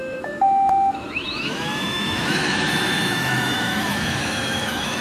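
iRobot Roomba robot vacuum started with a press of its Clean button: a click, then a short start-up tune of stepped beeps ending on a longer, louder tone. About one and a half seconds in, its motors spin up with a rising whine and settle into a steady high-pitched whir.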